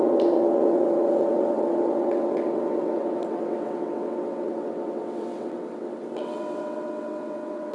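Hanging gongs ringing on after being struck: a dense wash of many sustained tones, slowly fading. About six and a half seconds in, a higher, thinner ring joins, with a few faint ticks from handling.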